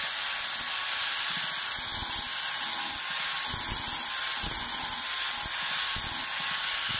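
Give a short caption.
Electric angle grinder, repaired for weak power by fitting a capacitor, switched on and spinning up to a steady running tone. It is touched briefly against a steel bar a few times.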